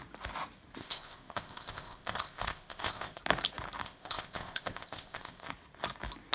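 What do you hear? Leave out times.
Wooden lace bobbins clicking and knocking against one another in quick, irregular taps as pairs are lifted, crossed and set down while cloth stitch is worked.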